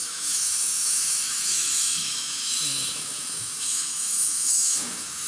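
Steady high-pitched hiss that swells and eases a couple of times, with faint voices behind it.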